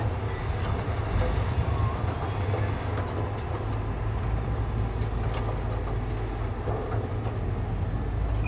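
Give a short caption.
Heavy dump truck engines running steadily as their beds tip up to unload soil, with a bulldozer working alongside.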